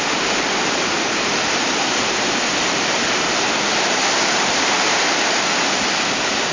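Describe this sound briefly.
Hurricane wind and breaking surf on a beach, a loud, steady rush of noise.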